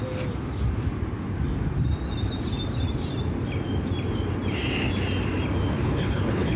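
Small songbird chirping in a quick series of short high notes over a steady low outdoor rumble, which grows louder toward the end.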